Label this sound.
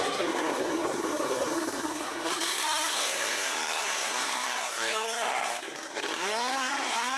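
motorcycle engine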